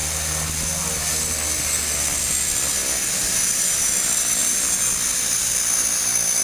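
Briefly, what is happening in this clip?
De Havilland Canada DHC-6 Twin Otter's twin turboprop engines running as it rolls out and taxis on a gravel strip: a high turbine whine that slowly shifts in pitch over the propeller noise.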